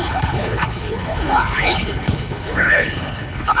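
A soccer ball kicked with a single sharp thud a little over two seconds in, after a lighter knock near the start, with faint voices calling across the field.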